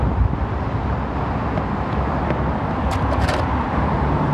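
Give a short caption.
Steady noise of cars passing on a busy road, a continuous rumble with no break.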